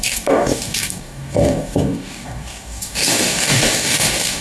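Raw chicken leg quarters set down in a stainless steel bowl: three soft, wet knocks, the first leaving the bowl ringing briefly. About two and a half seconds in, salt is sprinkled over the chicken with a soft hiss of falling grains lasting under two seconds.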